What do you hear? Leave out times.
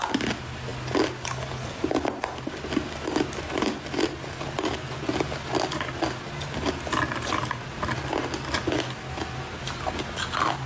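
Hard clear ice being bitten and crunched, a dense run of sharp cracks and crackles, with a low steady hum underneath.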